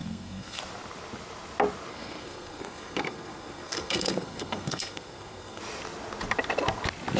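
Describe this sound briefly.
Small plastic toy figures handled by hand, making irregular clicks and taps against each other and the surface.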